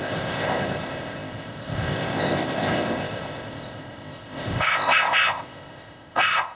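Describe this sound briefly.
Early-1950s Pontiac with its engine revved up and down several times.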